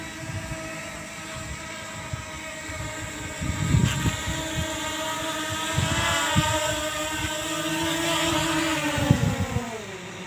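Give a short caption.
DJI Mini 2 quadcopter's propellers and motors give a steady multi-tone whine while it flies close by and lands.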